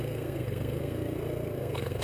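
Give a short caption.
Kawasaki KLR650 single-cylinder motorcycle engine running steadily while riding along a muddy trail.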